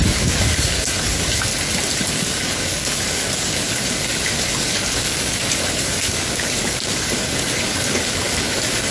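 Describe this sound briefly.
Steady hurricane rain falling, with many sharp drop clicks throughout.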